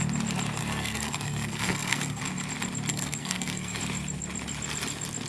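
Plastic bag crinkling as fermented duck feed is shaken and poured into a plastic bucket onto soaked dried rice. The grains make a light crackle, over a steady low hum.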